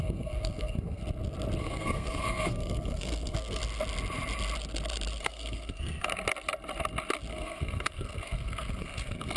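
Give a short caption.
Wind rumbling over an action camera's microphone on a cyclocross bike being raced, with the bike rattling and jolting over rough ground throughout.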